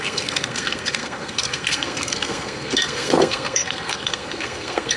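Chopsticks tapping and clinking against small porcelain rice bowls as people eat, a scatter of light, irregular clicks.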